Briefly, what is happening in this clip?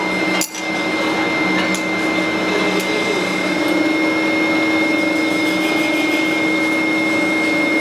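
Metal tools tapping and clinking on a steel moulding flask as sand moulds are worked for casting.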